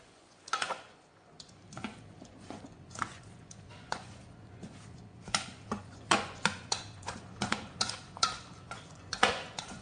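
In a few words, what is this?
chopsticks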